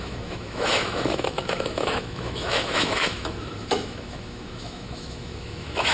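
A torque wrench tightening a brake-line banjo bolt on a motorcycle's front brake caliper: faint short clicks and scrapes of the tool and fitting, a sharp one about four seconds in.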